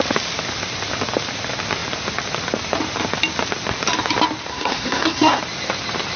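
Cabbage, pork and egg frying in a cast-iron skillet over a wood campfire: a steady sizzle dotted with many small crackles and pops.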